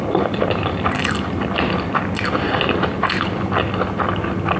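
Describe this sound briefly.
Close-miked chewing and mouth sounds of a person eating a curry-coated boiled egg by hand, with irregular wet smacks and clicks.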